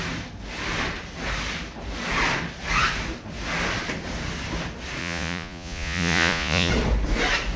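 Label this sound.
balloons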